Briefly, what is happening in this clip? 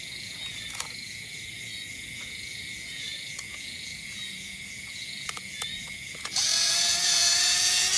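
Small electric motors of a remote-control toy tractor whining as it runs.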